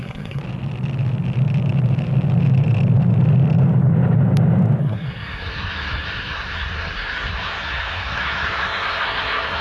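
Falcon 9 rocket engines during ascent: a deep rumble that grows louder, then cuts off abruptly about five seconds in. After that comes a quieter, steady hiss.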